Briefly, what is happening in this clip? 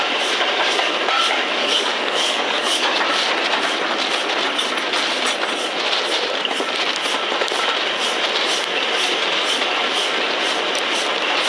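Steam-hauled train running, heard from an open carriage window behind an LMS Stanier Class 5 4-6-0 locomotive.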